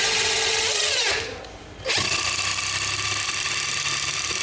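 Ryobi BID-1225 cordless impact driver driving a screw into wood. There is one burst of about a second that winds down, then after a short pause a second steady run of about two and a half seconds that stops just before the end. The screw goes in smoothly.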